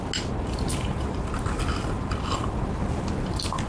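Clear slime being stirred with a plastic spoon in a glass cup: one sharp click just after the start, then scattered soft sticky squelches and clicks that grow busier near the end.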